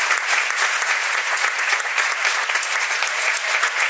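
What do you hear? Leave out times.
Audience applauding steadily: dense, continuous clapping that neither swells nor fades.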